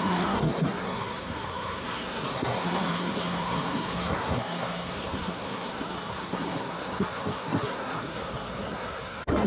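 Helicopter in flight: a steady drone of engine and rotor, jumping sharply louder near the end.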